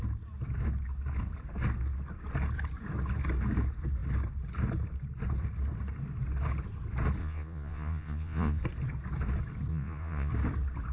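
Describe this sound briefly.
Sea water splashing and sloshing around a surf kayak as it is paddled through small surf, with many irregular paddle and wave splashes. A constant low rumble of wind and water buffets the microphone.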